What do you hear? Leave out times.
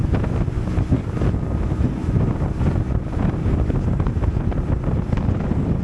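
Small motorboat's engine running steadily under way across choppy water, with wind rushing over the microphone. A steady hum rises and falls in strength over the continuous rumble.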